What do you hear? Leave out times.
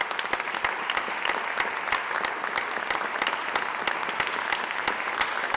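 Audience applauding.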